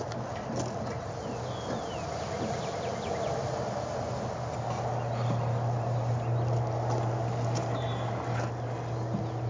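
Honeybees humming in an open top-bar hive, a steady low hum that grows stronger about halfway through.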